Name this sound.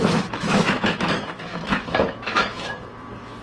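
anchor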